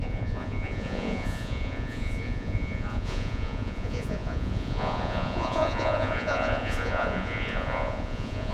Soundscapes > Urban
250807 102101 PH Travelling in MRT through Manila
Traveling in lRT (light rail transit) through Manila (binaural, please use headset for 3D effects). I made this binaural recording in a new model of train travelling on LRT (light rail transit) through Manila (Philippines), from Libertad station to Monumento station. One can hear passengers chatting, the doors of the train opening and closing, the buzzer when the doors close, voices announcements, and more. At the end of the file, I exit to the train station. Recorded in August 2025 with a Zoom H5studio and Ohrwurm 3D binaural microphones. Fade in/out and high pass filter at 60Hz -6dB/oct applied in Audacity. (If you want to use this sound as a mono audio file, you may have to delete one channel to avoid phase issues).
ambience, announcements, atmosphere, binaural, buzzer, children, doors, field-recording, horn, kids, LRT, Manila, men, noise, noisy, passengers, people, Philippines, platform, police-siren, public-transportation, soundscape, station, train, voices, women